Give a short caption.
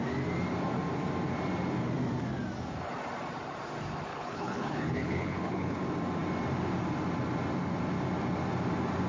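Diesel engine and whining drive of a Vögele Super 1800-2 crawler asphalt paver running steadily at high revs.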